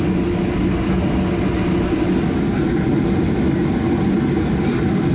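Steady low drone inside the cabin of a Boeing 737-800 at the end of its taxi to the gate, with an even hum and no change in level.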